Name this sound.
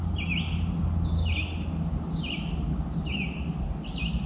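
bird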